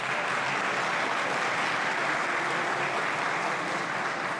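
Applause from members of parliament seated in the assembly chamber, steady and dense, starting to die down near the end.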